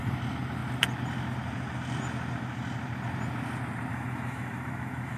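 A heavy diesel engine idling steadily, a constant low hum. A short knock comes right at the start and a sharp click about a second in.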